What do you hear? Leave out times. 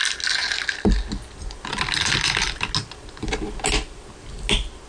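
Kitchen handling sounds: things being picked up and set down with light knocks and clicks, and brief rustles.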